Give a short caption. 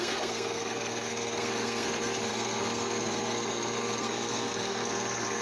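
Tractor-PTO-driven silage chaff cutter running steadily and chopping green maize stalks as they are fed in, over the steady running of the Fiat 480 tractor that drives it.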